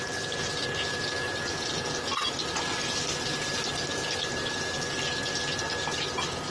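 Breaded fish fingers deep-frying in hot oil: a steady bubbling sizzle with fine crackles. About two and a half seconds in there is a single sharp clink as the metal slotted spoon knocks the pan.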